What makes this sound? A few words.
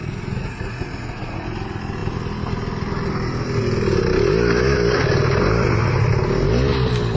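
dirt bike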